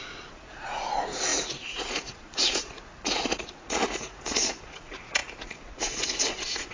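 Close-miked eating: a man chewing mouthfuls of braised chicken and aged kimchi stew, in irregular short bursts of mouth noise, roughly two a second.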